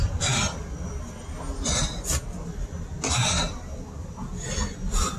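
A man breathing hard, winded from repeated burpees and push-ups: about six heavy, hissing breaths at uneven intervals, the loudest about three seconds in.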